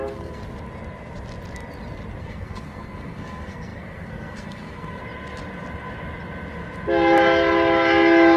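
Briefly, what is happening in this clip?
Train horn sounding four blasts, long, long, short, long.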